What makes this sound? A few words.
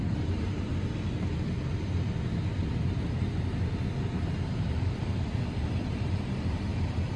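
farm machinery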